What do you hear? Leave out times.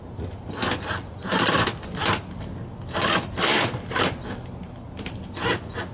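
A self-tapping screw being driven into the plastic rear diffuser and bumper.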